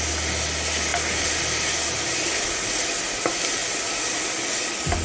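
Diced onion, carrot and celery sizzling in olive oil in a stainless steel saucepan while being stirred with a spoon, with a few light clicks of the spoon against the pan.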